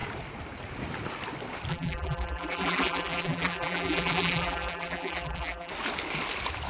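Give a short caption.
Wind-driven waves on a lake, choppy water splashing and lapping at the shore, with wind gusting on the microphone.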